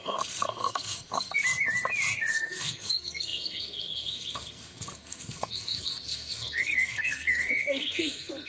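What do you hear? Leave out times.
Small birds chirping and twittering repeatedly.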